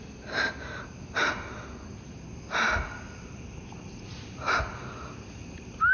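A man's breathing close to the microphone, short audible breaths every second or two. Near the end, a brief high-pitched tone that slides up and holds, with a low thump.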